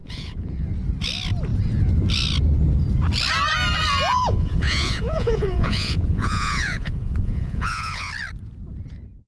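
Black-headed gulls calling with short harsh cries, about one a second and several at once near the middle, over a steady low rumble of wind on the microphone. The sound cuts off abruptly just before the end.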